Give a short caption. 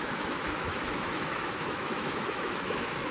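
A small brook running over rocks, a steady rush of water.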